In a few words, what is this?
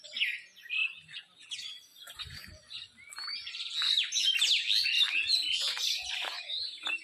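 birds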